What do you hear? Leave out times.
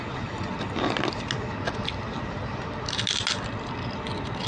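Crunchy bite into a piece of chicharon (deep-fried pork crackling).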